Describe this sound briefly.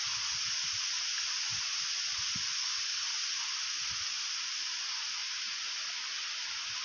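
Rushing waterfall water splashing on and around the camera, a loud steady noise with a few low thumps.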